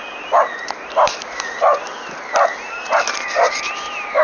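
A dog barking repeatedly, about eight barks at a steady pace, with a fainter tone sliding up and down behind it and a single sharp click near the middle.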